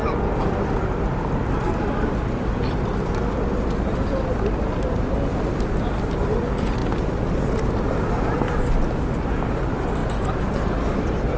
berlin: hermannplatz - the city, the country & me: 1st may riot
police cars, vans, trucks and water guns waiting on the revolution, chanting demonstrators, police helicopters, sound of police sirens and bangers, people leaving and entering the subway station
the city, the country & me: may 1, 2011